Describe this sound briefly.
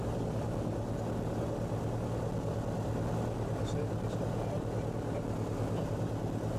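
De Havilland Dragon Rapide's six-cylinder inline piston engines running at low power with propellers turning, heard from inside the cabin while the biplane taxis on grass.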